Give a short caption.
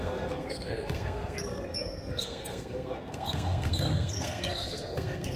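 Volleyball play on a hardwood gym floor: the ball bounced and struck.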